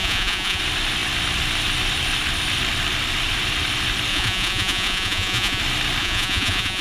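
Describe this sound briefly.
Motorcycle engine running at a steady cruise, with no change in engine speed, under heavy wind rush on the action camera's microphone.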